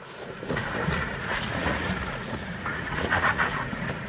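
Jeep Wrangler Rubicon crawling up a rock ledge in low gear: the engine running under load, with tyres grinding and crunching over rock and dry leaves, growing louder about a second in.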